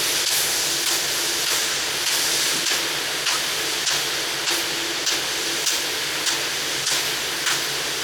Luttons, UK - crop irrigation sprayer ...
Crop irrigation sprayer ... spraying a potato crop ... a weighted lever pushed out by the water swings back and 'kicks' the nozzle round a notch each time ... recorded using a parabolic reflector ...